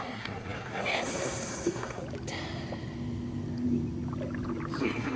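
Water splashing and sloshing around a kayak as it is paddled, with a few small knocks.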